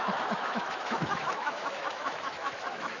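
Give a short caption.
Studio audience laughing and applauding.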